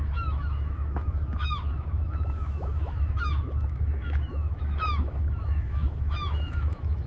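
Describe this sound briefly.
Many birds calling at once, short honking calls overlapping continuously over a steady low rumble.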